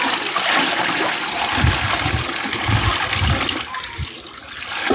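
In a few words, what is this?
running water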